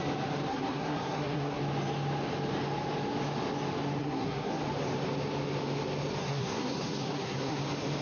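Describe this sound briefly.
E4 series Max double-decker Shinkansen pulling out and gathering speed, a steady running noise with a motor whine slowly rising in pitch as it accelerates past.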